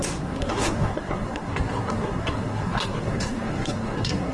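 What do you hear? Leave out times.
A person chewing and biting food close to a clip-on microphone, with many short mouth clicks throughout. A faint steady hum sits underneath.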